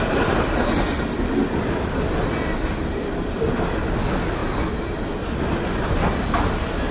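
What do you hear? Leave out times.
Freight cars of a long train rolling past, a steady rumble of steel wheels on rail with repeated clacks from the wheels.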